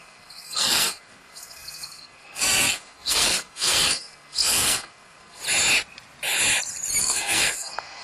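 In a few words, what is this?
barn owl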